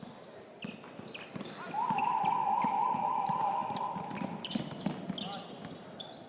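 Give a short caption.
Indoor basketball game sounds echoing in a large hall: a ball bouncing on the hardwood court, brief high sneaker squeaks, and players' and spectators' voices.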